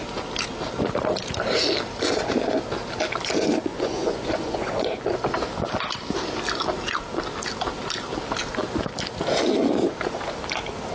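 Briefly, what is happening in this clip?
Close-miked eating sounds of cold pot skewers soaked in spicy chili oil: biting and chewing with many quick, irregular wet mouth clicks.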